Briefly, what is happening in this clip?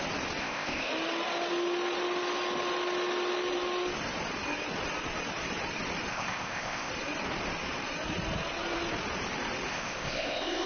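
Benchtop table saw running and ripping wooden boards.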